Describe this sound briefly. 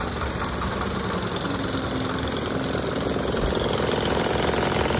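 A construction-site engine-driven machine running loudly with a fast, even knocking rhythm.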